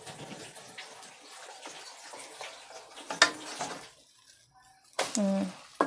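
Egg-dipped bread slices sizzling softly in a little oil in a non-stick wok, with a wooden spatula scraping as a slice is turned about three seconds in. The sizzle is fainter after that, and a brief voice sounds about four and a half seconds in.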